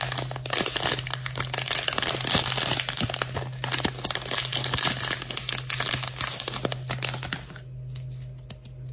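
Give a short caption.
Toy packaging being opened by hand: cardboard and plastic and foil wrappers tearing and crinkling in a dense run of crackles and rustles.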